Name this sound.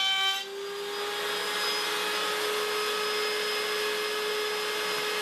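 router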